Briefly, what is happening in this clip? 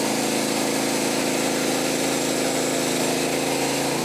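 Wood-Mizer LX55 band sawmill running: its gasoline engine runs steadily while the band blade cuts lengthwise through a log. The engine hum shifts abruptly in pitch a few times.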